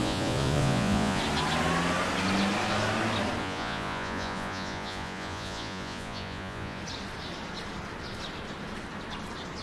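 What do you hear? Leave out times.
Small birds chirping on and off throughout.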